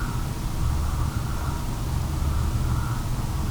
Luttons, UK - tawny owl calling ...
tawny owl calling ... xlr mics in a SASS on tripod to Zoom H5 ... bird calls then is quiet ... calls at 2:28 ... then regularly every minute ... ish ... contact call for the female ... or boundary call to show territory ..? no idea ...
Malton, UK, May 2020